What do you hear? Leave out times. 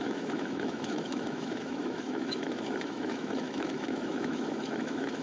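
Potter's wheel spinning with a steady mechanical hum while wet clay is shaped on it by hand, with a few faint ticks.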